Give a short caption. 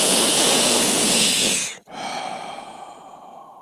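A long drag on a box-mod e-cigarette close to the microphone.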